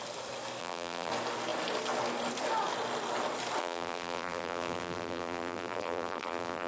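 Water streaming out of an opening in a tank and running down into a catch trough: a steady, quiet hiss of running water.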